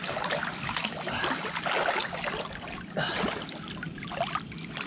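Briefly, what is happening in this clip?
Water splashing and sloshing as people wade chest-deep through a creek, with irregular splashes.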